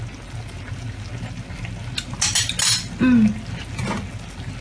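A metal spoon clinking against cookware a few times in quick succession about two and a half seconds in, as a taste of the sauce is taken, followed by a brief vocal sound.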